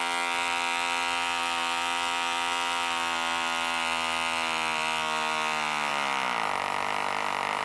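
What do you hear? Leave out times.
1945 Rocket Victor 7.37 cc two-stroke spark-ignition model engine running fast on a wooden propeller.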